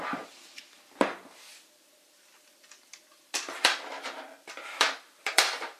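Black plastic 18650 cell holder frames clattering and scraping on a tabletop as they are handled and pushed together: a knock about a second in, then several rattling scrapes in the second half.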